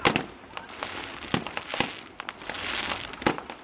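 Aerial fireworks shells bursting: four loud bangs about a second apart, with smaller pops between them and a short burst of crackling near the middle.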